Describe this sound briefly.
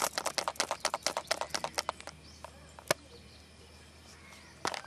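Pens, pencils and erasers rattling inside a red plastic pencil box as it is shaken, in three spells of fast rattling, with single taps and clicks of the box and its lid in between.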